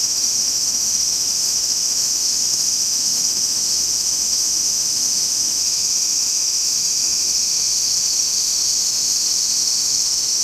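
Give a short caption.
Kaempfer cicadas (niiniizemi) singing in an unbroken, steady high-pitched drone.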